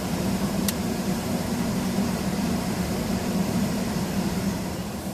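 Steady low machine hum with no change in pitch, and one sharp click about half a second in.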